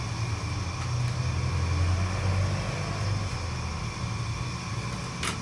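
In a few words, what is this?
kitchen machinery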